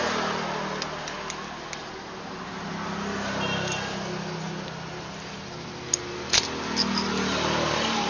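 Pliers working a plastic signal-light bulb socket loose from a scooter's lamp housing: a few light clicks and a sharper snap about six and a half seconds in, over a steady background hum.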